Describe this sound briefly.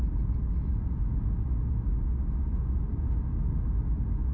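Steady cabin noise inside a Boeing 737 MAX 9 on final approach, heard from a window seat: a constant low rumble of the CFM LEAP-1B engines and airflow over the extended flaps, with a faint steady hum above it.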